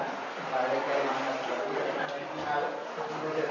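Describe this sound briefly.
Indistinct talk from several people, with no clear words.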